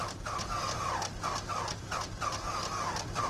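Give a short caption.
Starter cranking the 1947 Beechcraft Bonanza's six-cylinder horizontally opposed engine, which turns over without firing. The engine has sat unused for about 20 years.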